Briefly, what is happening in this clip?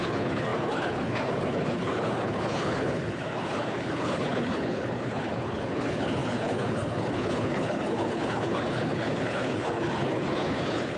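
Double-stack intermodal freight train's container cars rolling past close by: a steady, loud noise of steel wheels on the rails, with scattered clicks.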